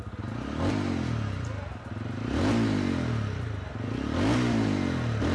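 TVS Ronin's 225.9 cc single-cylinder air- and oil-cooled engine idling through its short stubby exhaust, blipped about four times. Each blip rises sharply in pitch and falls back to idle.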